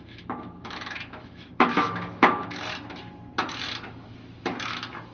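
A 17 mm ratchet wrench clicking in a series of short bursts about a second apart as it tightens a nut on the catalytic converter plate's bolt.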